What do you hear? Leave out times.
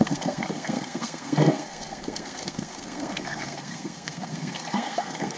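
Muffled underwater water noise heard through an underwater camera.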